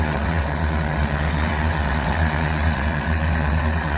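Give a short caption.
Large X1400 industrial multirotor drone hovering, its propellers giving a steady drone made of several constant held tones over a deep rumble.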